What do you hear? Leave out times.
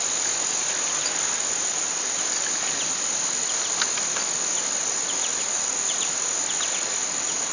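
Steady high-pitched chorus of insects with a slight pulsing.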